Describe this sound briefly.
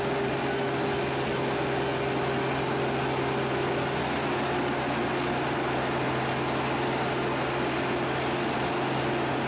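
Morbark HT1684 Predator tracked stump shredder and its feeding excavator running, a steady diesel drone with a thin high whine that wavers slowly in pitch.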